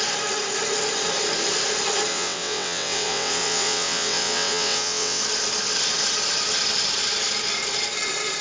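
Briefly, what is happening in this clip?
Band saw running and cutting lengthwise through a thick log, the blade rasping steadily through the wood.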